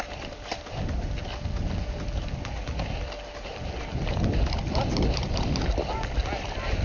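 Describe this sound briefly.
Heavy rumbling buffeting and jostling noise on a body-worn camera while an airsoft player runs, with footfalls and rattling kit.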